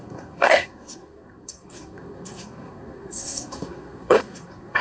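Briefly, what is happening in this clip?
Yellow plastic Play-Doh tubs and dough being handled on a plastic high-chair tray: a few sharp taps and knocks.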